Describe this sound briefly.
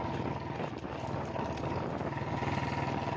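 A motor vehicle engine running steadily at speed, with wind and road noise.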